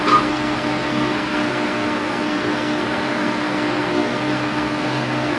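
A pause in speech: steady low hum of room tone, with one brief short sound under half a second in.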